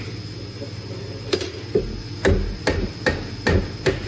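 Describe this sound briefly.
Copper mallet tapping on a Haas VF3 milling machine spindle to drive it out.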